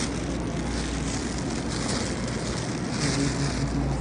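Handling noise from fingers fumbling over a phone and its microphone: irregular crackly rubbing in short flares, over a steady low hum.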